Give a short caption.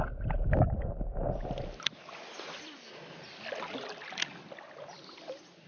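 Muffled, low water sloshing picked up by a camera held under the creek's surface.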